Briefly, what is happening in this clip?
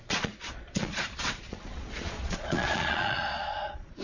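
Sharp knocks and clicks of a camcorder being handled and set in place, several in quick succession.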